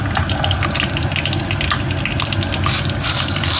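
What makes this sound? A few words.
frying food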